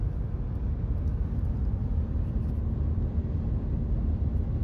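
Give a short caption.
Steady low road and engine rumble heard inside a moving car's cabin at highway speed.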